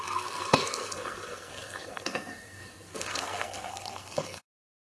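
Salt-water brine being poured into a glass jar of olives: a steady splashing fill with a few light clinks. The sound cuts off suddenly near the end.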